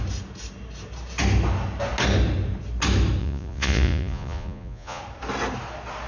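A series of heavy thumps, about seven, roughly one a second, each dying away quickly, over a steady low hum.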